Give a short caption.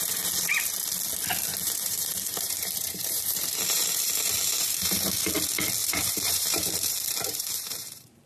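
Bacon pancake frying in a small rectangular tamagoyaki pan: a steady sizzle with scattered clicks and knocks.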